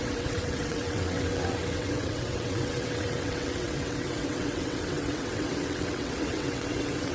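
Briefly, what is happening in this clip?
Electric pressure washer running steadily: its motor and red high-pressure pump hum at a constant pitch under the hiss of water spraying from the wand.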